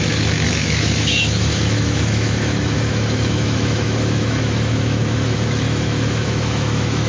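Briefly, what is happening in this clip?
Engine of a moving road vehicle heard from on board, running steadily with road noise.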